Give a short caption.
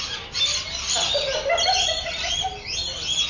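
Rainbow lorikeets screeching and chattering, many shrill calls overlapping without a break.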